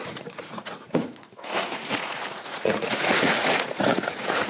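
Packaging being handled: a plastic bag and a cardboard box crinkling and rustling in irregular bursts, busiest in the second half.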